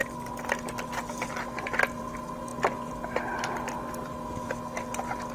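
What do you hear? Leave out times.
Heavy-duty aluminium foil crinkling in short, faint crackles as it is pressed and pulled tight over a hookah bowl, over a steady faint hum.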